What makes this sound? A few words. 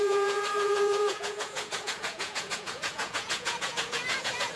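steam locomotive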